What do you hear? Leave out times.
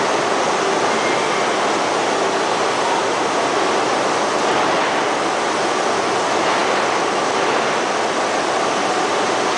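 Ring-rolling mill at work, a red-hot steel ring turning between its rolls: a loud, steady noise of metal rolling, with no separate blows.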